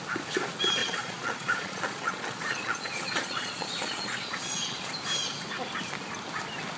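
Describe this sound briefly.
Domestic ducks quacking softly and repeatedly as they follow along, hungry for feed.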